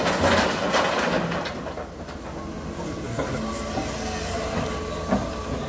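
John Deere 350G crawler excavator's diesel engine running under load, with clanking as it swings back and works its bucket into a pile of rocks. It opens with the tail of a load of rocks rattling into a steel dump-truck bed, and there are a few knocks near the end as the bucket bites into the rock.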